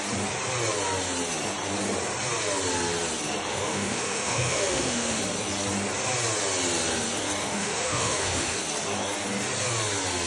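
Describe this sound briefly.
Hand-held renovation grinder with a dust shroud and extraction hose running continuously while grinding down the floor surface.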